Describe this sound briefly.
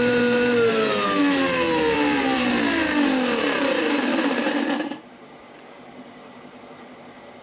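Jet JWTS-10 table saw motor and blade running steadily.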